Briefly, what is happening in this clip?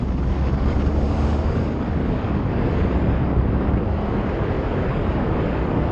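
BMW GS adventure motorcycle engine pulling.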